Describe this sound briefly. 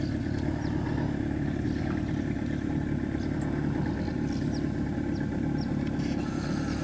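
Yamaha outboard motor on a small boat running steadily, a constant low drone with no revving, with a few light clicks and knocks.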